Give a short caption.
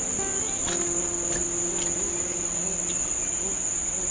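Insects singing in one steady, unbroken high-pitched drone, with a few faint ticks and clicks over it.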